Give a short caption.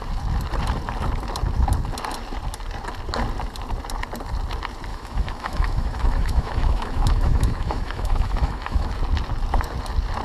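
Mountain bike being ridden on a dirt and gravel singletrack: tyre noise with scattered clicks and rattles from the bike over the rough ground, and wind buffeting the camera's microphone in low gusty rumbles.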